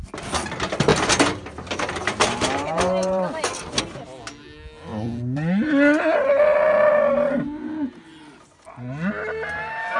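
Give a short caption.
Cow mooing repeatedly, about four calls.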